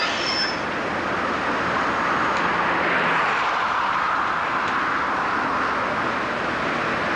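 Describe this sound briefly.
Two British Rail Class 37 diesel locomotives with English Electric V12 engines idling, a loud, steady engine noise.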